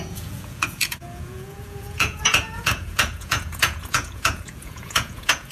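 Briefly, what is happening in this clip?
A screwdriver being hammered through a spin-on oil filter canister to punch a drain hole.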